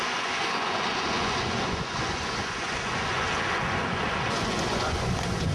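Wind buffeting the microphone with a low, uneven rumble, over the steady wash of small waves breaking on a beach.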